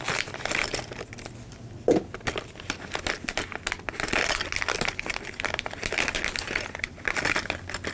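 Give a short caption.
Crinkly plastic Lego minifigure blind-bag packets being cut open with scissors and torn and pulled apart by hand.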